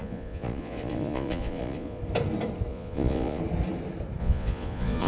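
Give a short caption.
A pan is set onto an oven rack and slid in, giving a few light knocks.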